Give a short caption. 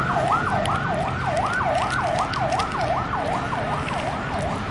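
Emergency vehicle siren in fast yelp mode.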